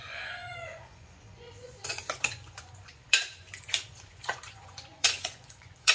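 A rooster crows once in the background, one call of under two seconds that falls in pitch at its end. Then a spoon knocks and clinks against a glass bowl about seven times as it stirs pork pieces in a soy marinade.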